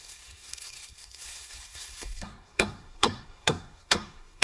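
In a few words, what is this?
wood chopping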